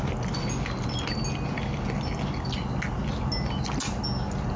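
A few sharp clinks of spoons and cutlery on plates, the loudest about four seconds in, with scattered light high tinkles over a low steady hum.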